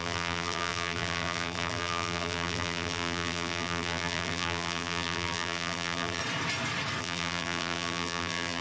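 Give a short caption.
Many large cowbells on a passing herd of cows, clanging together in a dense, steady, overlapping jangle of bell tones.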